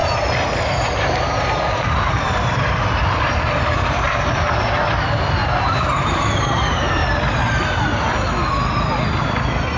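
Formula E electric race cars whining past in a stream on the opening lap, each high motor whine sliding down in pitch as it goes by, over steady crowd noise.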